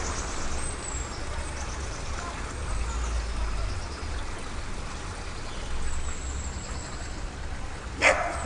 Brussels, Kinsendael natural reserve, fireccracker and dogs
Kids playing nearby with firecrackers and a woman with two small dogs. No rest for wild species..
SD-702, Me-64, NOS.